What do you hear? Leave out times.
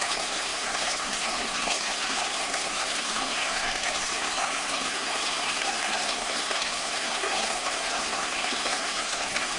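Water running steadily, like a stream or small waterfall: an even, unbroken rushing hiss with little deep rumble.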